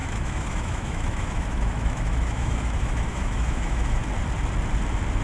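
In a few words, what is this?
city ambience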